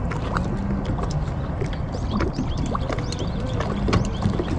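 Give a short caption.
Small waves lapping and slapping against the hull of a small fishing boat.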